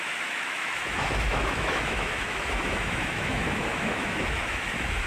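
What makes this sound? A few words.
rain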